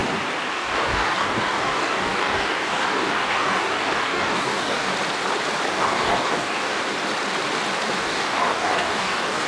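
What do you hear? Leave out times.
Mountain stream running over rocks: a steady rushing of water.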